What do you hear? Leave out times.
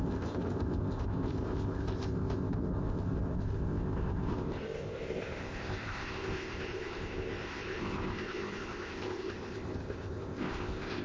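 Wind buffeting the camera microphone over the rolling road noise of an Onyx RCR electric moped under way.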